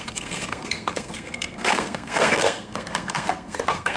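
Cardboard box and clear plastic tray being handled: card rustling and scraping as the tray slides out, with light plastic clicks and knocks on a wooden tabletop. Two louder scraping rustles come about two seconds in.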